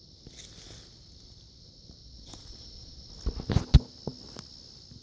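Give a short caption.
A steady, high-pitched chorus of insects.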